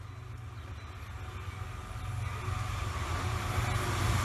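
Passenger train locomotive approaching head-on at speed. Its low rumble grows steadily louder, and a rushing noise builds in the second half as it ploughs through snow beside the platform.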